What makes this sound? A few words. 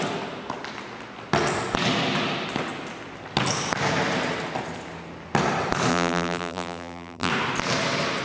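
soccer ball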